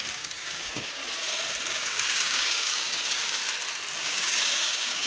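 HO-scale model train running on plastic roadbed track: a steady whirring, rattling hiss that swells twice as the train passes close.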